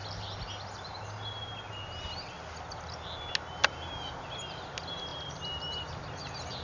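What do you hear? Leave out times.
Small songbirds chirping continuously, a stream of short, high, falling notes in quick succession, over a low steady hum.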